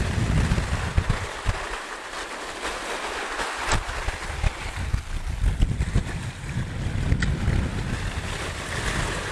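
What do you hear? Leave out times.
Sea waves washing and breaking against shoreline rocks while wind buffets the microphone with a heavy low rumble.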